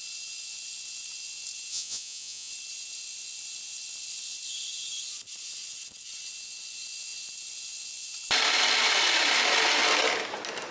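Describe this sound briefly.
Metal lathe work on a round steel plate.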